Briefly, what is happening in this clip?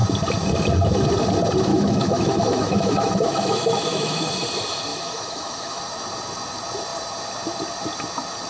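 Scuba breathing heard underwater through a camera housing.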